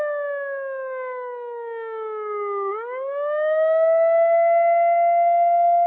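A siren wailing: its steady tone sinks slowly in pitch for about three seconds, then swoops quickly back up and holds steady.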